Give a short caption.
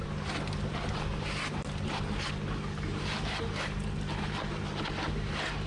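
A hand brushing dust and grit out of a concrete storage box, making a run of short, irregular scraping strokes over a steady low hum.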